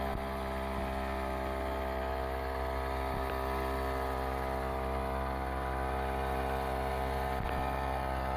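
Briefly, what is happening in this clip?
Small engine of a backpack motorized sprayer running steadily while it mists pesticide.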